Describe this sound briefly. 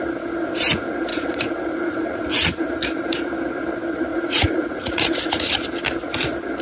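Trading cards being handled one by one.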